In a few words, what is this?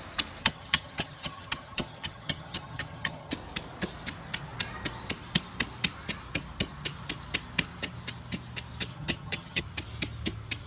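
mortar and pestle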